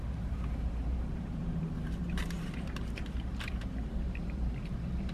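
A man chewing a mouthful of burrito, with a few short wet mouth clicks around the middle, over a steady low rumble inside a parked car.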